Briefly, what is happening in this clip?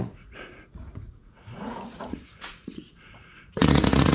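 Pneumatic sand rammer running, hammering foundry sand down into a molding flask.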